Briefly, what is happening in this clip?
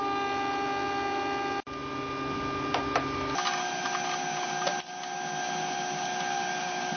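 MIG welding: the welder's steady buzzing hum under the crackle of the arc, cut into several segments that change abruptly.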